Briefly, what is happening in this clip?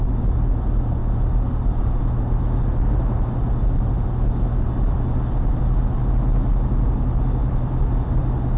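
A car driving at a steady speed, with a loud, constant low rumble of road and engine noise.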